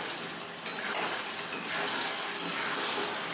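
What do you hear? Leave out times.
Metal spatula stirring and scraping chicken pieces around a metal wok, with irregular scrapes and knocks against the pan over a steady sizzle of the thick masala frying. The chicken is nearly cooked and is being fried down (kasha) in its spices.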